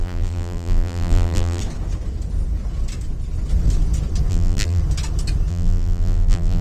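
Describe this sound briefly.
Subaru Impreza rally car's engine idling steadily, heard from inside the cabin.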